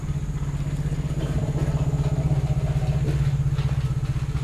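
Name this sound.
engine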